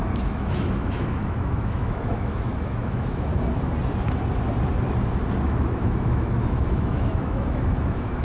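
Steady low rumble of traffic on the elevated roadway overhead, with a few brief sharp knocks near the start and one about four seconds in.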